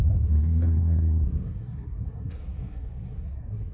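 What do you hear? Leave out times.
A car driving, heard from inside the cabin.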